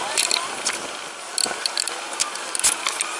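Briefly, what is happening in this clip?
Mostly quiet, with scattered faint clicks and taps of pallet-wood boards being handled and set against a wooden block.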